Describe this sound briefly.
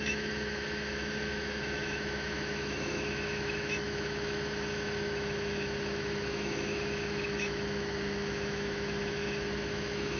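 Mercedes W124 Brose window regulator motor running on the bench, driving its large plastic gear. It gives a faint steady hum.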